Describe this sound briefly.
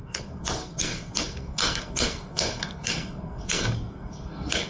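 Cooked mud crab shell being cracked and picked apart by hand.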